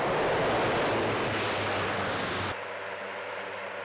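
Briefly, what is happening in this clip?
Four-engine turboprop of a Lockheed C-130 Hercules transport: the engines and propellers swell loud as the aircraft comes in low to land.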